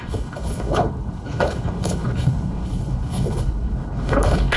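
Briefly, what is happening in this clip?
A stack of large letter flashcards in plastic sleeves being handled and flipped.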